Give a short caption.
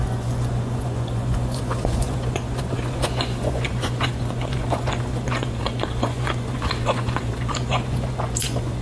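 Mouth sounds of a person eating salmon nigiri: chewing with many scattered short, sharp clicks and smacks, over a steady low hum.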